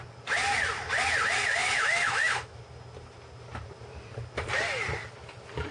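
Small electric screwdriver driving a screw into an RC crawler's chassis, its motor whine rising and falling in pitch several times over about two seconds. A shorter, quieter burst follows near the end.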